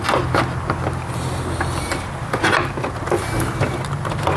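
Scattered clicks and knocks of parts being handled as the Jeep's air intake is refitted under the hood, loudest about two and a half seconds in, over a steady low hum.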